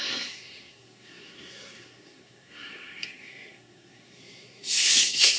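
Several soft puffs of breath, with a louder rushing puff near the end, blown at a disposable vape's airflow sensor to trigger it.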